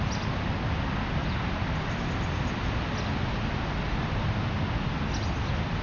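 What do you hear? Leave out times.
Steady rush of water from the Rhine Falls waterfall.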